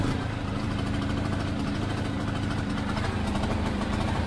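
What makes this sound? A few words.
generator engine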